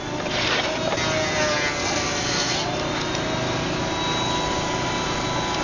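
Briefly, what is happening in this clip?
Steady mechanical hum throughout, with a few light clicks as the blade of an oscillating multi-tool is swapped by hand.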